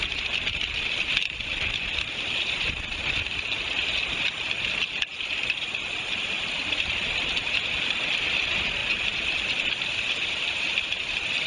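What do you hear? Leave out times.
Steady rushing of river water heard through an outdoor webcam microphone, a constant even hiss with some low rumble underneath.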